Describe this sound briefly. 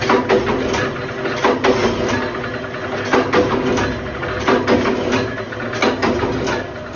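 A machine running with a steady hum, over which thin plastic bags crackle sharply again and again as rubber drum bushes are packed into them by hand.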